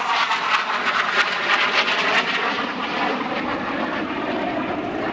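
BAE Hawk 127 jet trainer's Adour turbofan heard in flight, a continuous rushing jet noise that drops lower in pitch over the second half as the aircraft passes and pulls away.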